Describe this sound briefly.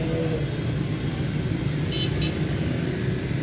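Steady road traffic noise: vehicle engines running past.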